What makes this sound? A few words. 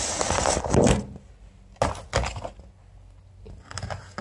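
plastic packaging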